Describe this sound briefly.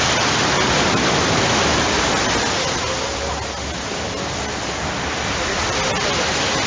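Sea surf breaking and washing up a rocky shore.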